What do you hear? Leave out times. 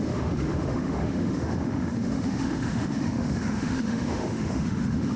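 Loud wind buffeting the microphone, with skis running in the groomed classic track, during a straight downhill run on cross-country skis.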